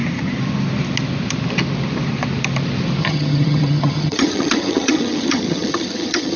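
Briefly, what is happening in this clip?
Building work.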